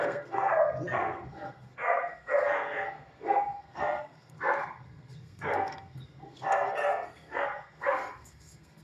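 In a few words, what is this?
dog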